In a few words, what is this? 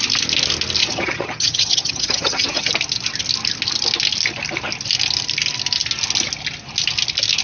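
water splashing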